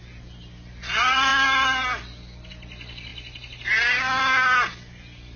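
A calf bawling twice, two drawn-out calls of about a second each, some three seconds apart.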